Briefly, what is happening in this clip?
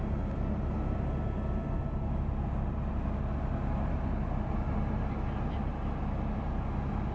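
Helicopter engine and rotor noise heard from inside the cabin in flight: a steady low drone with a few thin, steady whining tones above it.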